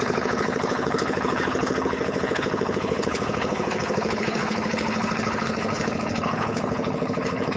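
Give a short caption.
An engine running steadily with an even beat.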